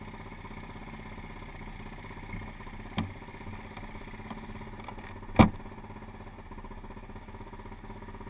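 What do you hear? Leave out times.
Quad bike (ATV) engine idling steadily while stopped, with a few light clicks and one sharp knock late on.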